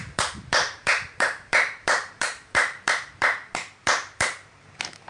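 Hand claps in a steady rhythm, about three a second, some fourteen in all, stopping about four and a half seconds in.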